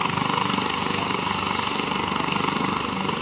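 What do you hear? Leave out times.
Helicopter running on the ground with its engines going and rotors turning: a loud, steady turbine and rotor noise with a fast, even pulsing from the blades.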